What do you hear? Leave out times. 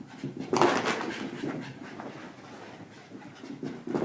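Two small dogs playing chase, panting and scrambling over carpet and a blanket-covered couch.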